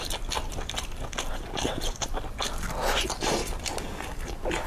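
A person biting into and chewing small grilled sausages close to the microphone, with many short, irregular mouth clicks and snaps.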